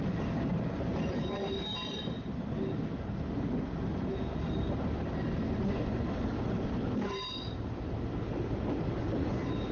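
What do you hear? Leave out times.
Passenger train running along the line, heard from an open coach window: a steady rumble of wheels on rail with clicks over the rail joints.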